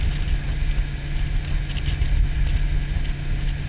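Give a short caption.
Suzuki outboard motor on a Sea Pro 228 bay boat running at a steady cruising speed: a steady low hum under a continuous rush of wind and water.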